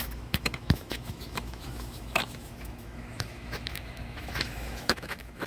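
Irregular sharp clicks and light knocks as a metal hex key turns the clamp bolt of a plastic roof-rack crossbar foot, tightening it down.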